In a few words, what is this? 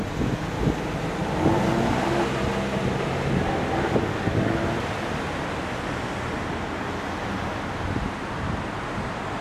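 street traffic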